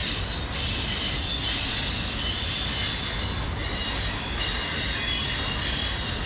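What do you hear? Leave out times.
Freight train's autorack cars rolling past: a steady rumble of steel wheels on rail.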